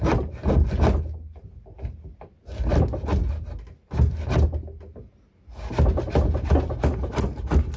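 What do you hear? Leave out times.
Stanley No.55 combination plane cutting a moulding along the edge of a pine board. It makes several push strokes, each a rapid rasping scrape of the blade taking a shaving, with short pauses between strokes.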